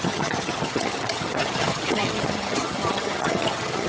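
Footsteps walking along a forest trail, an irregular series of steps and scuffs, with faint voices of other people in the background.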